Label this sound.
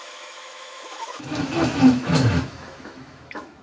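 milling machine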